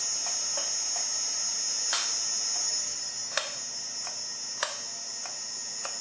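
Tormach PCNC 1100 spindle motor running unloaded with its belt off, a steady hum, while the power drawbar foot pedal is pressed with several sharp clicks. No drawbar release is heard, because the spindle interlock holds it off while the motor runs. The hum gets a little quieter about three seconds in.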